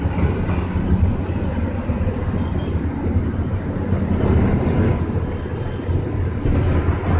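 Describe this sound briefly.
Inside a moving city bus: a steady low engine drone mixed with road and window noise, with occasional swells as traffic passes.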